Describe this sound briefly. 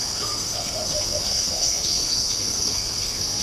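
Steady high-pitched insect drone throughout.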